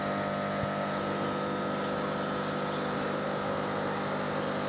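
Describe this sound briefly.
Steady electrical hum from running aquarium equipment.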